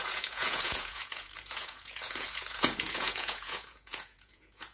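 Clear plastic wrapping around a rolled canvas crinkling as it is handled, in irregular rustles with a short lull about three and a half seconds in.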